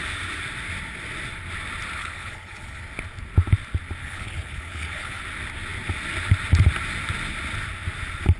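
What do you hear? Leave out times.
Snowboard sliding through deep powder snow.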